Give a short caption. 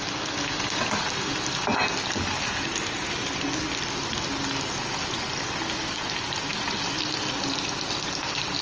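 Pieces of dried fish (karuvadu) deep-frying in oil in a black iron kadai: a steady sizzle full of small crackles and pops. There are a few sharper knocks as a metal ladle stirs and lifts the pieces.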